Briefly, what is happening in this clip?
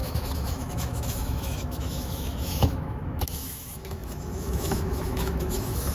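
Cardboard box flaps opened and folded back by hand, the cardboard rubbing and scraping, with a few sharp clicks.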